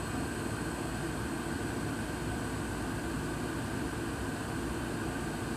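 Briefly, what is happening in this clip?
ICP Comfortmaker gas furnace running steadily, its burners lit and its fans turning. It is still on low fire: by the technician's reading, the two-stage gas valve is not shifting into high stage.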